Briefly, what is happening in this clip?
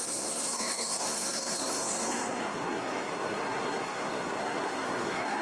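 Shinkansen train noise at a station platform.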